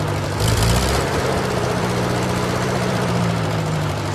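Tractor engine running steadily at low revs, with a brief rev-up about a second in.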